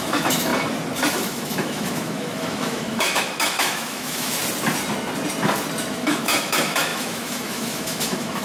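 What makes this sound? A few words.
hydraulic breaker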